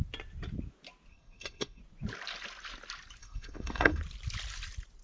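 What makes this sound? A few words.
water hose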